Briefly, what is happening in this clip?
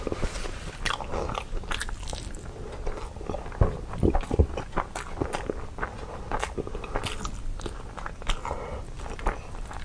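A person eating rice and curry by hand: chewing with a steady run of sharp, wet mouth clicks and smacks.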